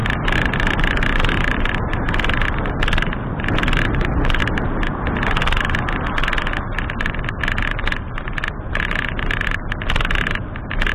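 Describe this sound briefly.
Steady rushing wind and road noise on the microphone of a handlebar-mounted camera on a moving road bike.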